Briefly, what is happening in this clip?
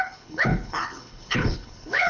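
Small white poodle giving play yips and barks.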